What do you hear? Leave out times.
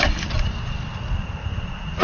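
Knife shredding a head of cabbage: a run of irregular crisp cuts and knocks.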